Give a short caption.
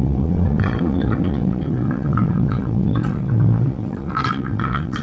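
A person drinking from a glass of water with lemon.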